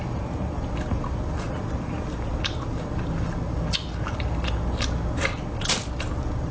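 A person chewing a mouthful of rice and braised meat close to the microphone, with wet mouth smacks and several sharp clicks scattered through.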